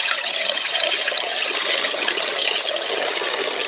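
Water pouring steadily as a car radiator is flushed with fresh water poured through a funnel on the top hose. It runs freely through, a sign that the radiator's passages are not blocked.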